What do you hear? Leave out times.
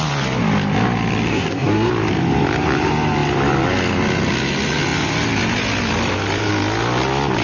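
Racing ATV engines running hard around a dirt track. Their pitch keeps rising and falling as the riders rev and ease off, with overlapping engine notes.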